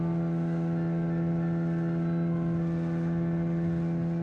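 A small fishing boat's engine running at a constant speed while the boat is under way, holding one steady pitch.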